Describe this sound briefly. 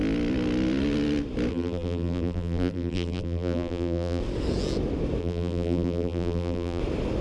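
Dirt bike engine revving up and falling back again and again as it accelerates and slows along a motocross track, with scattered sharp knocks over the engine sound.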